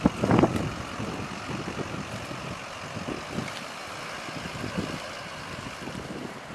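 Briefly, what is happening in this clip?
Golf cart running steadily as it drives over sandy ground.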